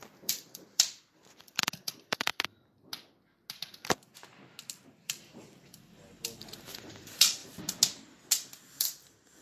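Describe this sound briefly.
Firecrackers going off all around on New Year's Eve: irregular sharp bangs and pops, some close together.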